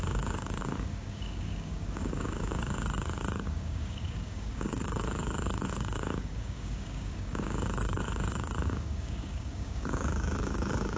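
Domestic cat purring softly close up, swelling and fading with each breath in slow, even cycles about every two and a half seconds.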